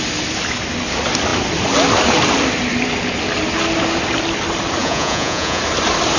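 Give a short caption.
Small waves washing in over sand at the water's edge, a steady wash of surf.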